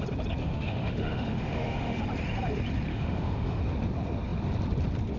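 Steady low rumble of a car driving slowly, heard from inside the cabin, with faint voices underneath.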